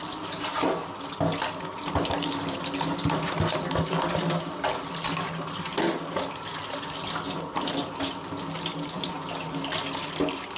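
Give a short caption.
Tap water running onto a plastic vacuum-cleaner floor nozzle in a stainless steel sink while it is scrubbed with an old toothbrush, with many short clicks and knocks of the plastic being handled against the sink.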